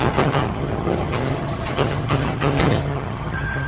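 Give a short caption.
Hankyu 3300 series train at a station stop.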